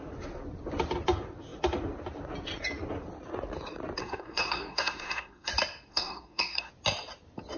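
Metal spoon scraping and clinking against the inside of a ceramic bowl, scraping out the last of the melted butter: faint scraping at first, then a run of sharp clinks about two a second through the second half, the loudest just before the end.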